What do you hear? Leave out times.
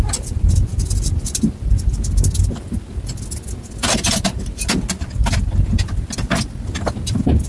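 Metal wire dish drying rack being assembled on a countertop: scattered clicks and clinks as the frame parts are fitted into the drip tray.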